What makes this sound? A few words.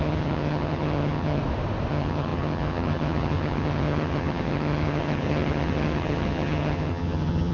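wind noise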